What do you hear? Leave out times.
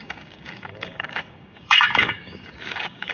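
Crisp sun-dried sandige wafers crackling and clicking as they are peeled off a plastic drying sheet and gathered by hand, with the sheet crinkling.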